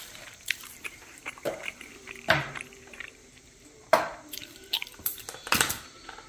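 Raw steaks handled on a wooden cutting board: wet slaps and squishes of meat, with a few louder smacks about 2.5, 4 and 5.5 seconds in.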